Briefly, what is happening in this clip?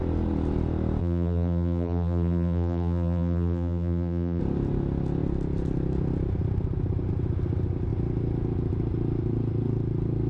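Single-cylinder four-stroke motorcycle with a Yoshimura R11 racing exhaust, running under way. Two recordings of the same exhaust are laid over each other so the single sounds like a twin-cylinder.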